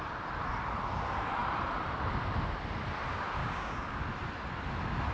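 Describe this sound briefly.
Jet noise from a Boeing 747-8F freighter's four GEnx engines as it climbs away at takeoff power.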